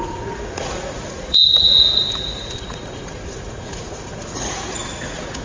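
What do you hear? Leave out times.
Referee's whistle blowing short, shrill, trilling blasts, about seven of them spread through the bout, with shouting voices between them.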